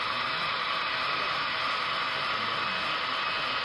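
Steady background din of a busy indoor train show hall: an even hiss-like noise with a faint murmur of distant voices underneath.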